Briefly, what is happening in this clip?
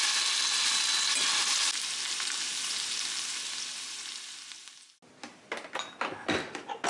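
Pork jowl slices sizzling hard in a cast-iron skillet as bottled seasoning sauce hits the hot pan.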